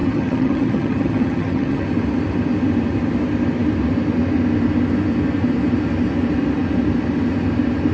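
Steady cockpit noise of a Boeing 767 flight simulator in flight: an even hum with a strong low drone, the simulated sound of engines and airflow.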